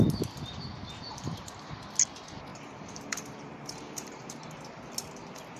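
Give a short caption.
Outdoor ambience.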